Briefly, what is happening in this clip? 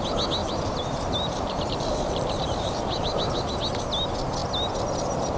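Small birds calling over a faint outdoor hiss.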